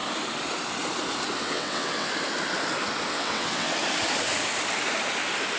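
Steady rushing of muddy floodwater pouring over the rocks of a small cascade and along a shallow creek bed. The flow is overflow from a dam that has spilled.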